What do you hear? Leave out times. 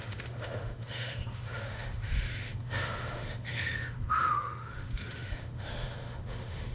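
A climber breathing hard, with a few heavy breaths, while the metal cams and carabiners of a trad rack clink and jangle in short scattered clicks.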